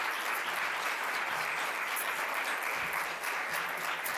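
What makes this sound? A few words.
audience applause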